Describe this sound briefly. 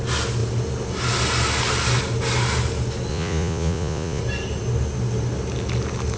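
Gas wok burner running with a steady low roar under egg soup boiling in a wok.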